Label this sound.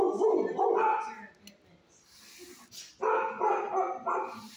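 dog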